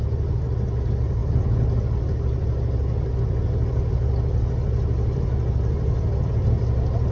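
Fishing boat's engine running steadily at idle: an even, unbroken low hum.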